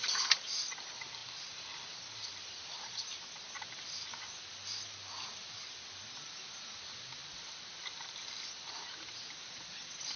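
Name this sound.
outdoor ambience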